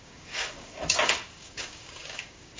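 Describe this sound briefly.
Hands working the fittings on a plastic fishing kayak: a few soft knocks and rubs.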